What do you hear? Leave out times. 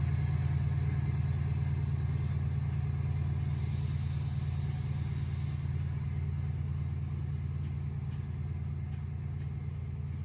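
Class 68 diesel locomotive's Caterpillar V16 engine running as it draws away, a steady low drone that slowly fades.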